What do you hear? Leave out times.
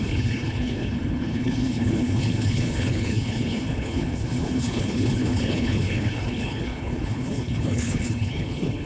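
Russian Railways sleeper coaches rolling slowly along a station platform: a steady rumble of wheels on the rails that swells and eases as each bogie passes, with a faint high-pitched wheel squeal over it.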